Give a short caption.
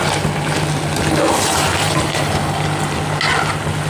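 Masala-coated chicken sizzling as it fries in an aluminium pressure-cooker pot, being sautéed until the oil separates. A steady sizzle runs under it, with occasional sharp clinks and scrapes of a metal spoon against the pot as it is stirred.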